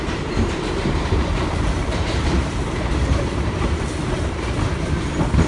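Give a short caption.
Kawasaki-built R62A subway train running along the track, heard on board: a steady rumble with wheels clicking over rail joints.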